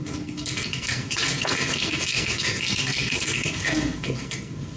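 Small audience applauding: a short, scattered burst of many claps that starts about a second in and dies away after about three and a half seconds.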